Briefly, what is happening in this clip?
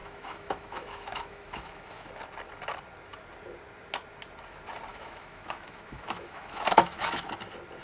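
Card stock being handled: scattered rustles, taps and crinkles as small card pieces are fitted and pressed onto a folded card box, with several louder crackly bursts of paper handling.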